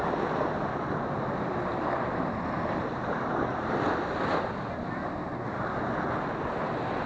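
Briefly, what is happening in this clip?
Small waves breaking and washing up a sandy beach in swells, with wind buffeting the microphone.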